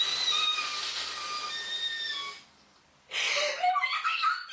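A woman's high-pitched, breathy excited squeal held for about two and a half seconds, then after a short pause a giggling squeal that slides up and down in pitch.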